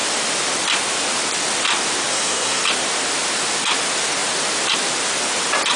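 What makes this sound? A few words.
clock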